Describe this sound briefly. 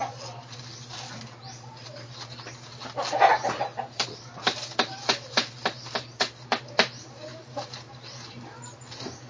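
Quick runs of sharp clicks and crackles while kindling is laid and lit on a wood cooking fire, with a few short animal calls.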